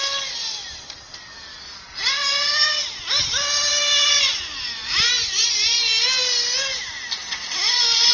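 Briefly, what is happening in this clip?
Kyosho FW-05RR nitro RC touring car's small glow engine screaming, its high-pitched whine rising and dropping again and again as the car accelerates and slows through the corners.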